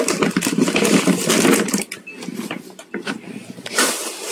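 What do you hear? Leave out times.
Plastic bag and packaging being handled.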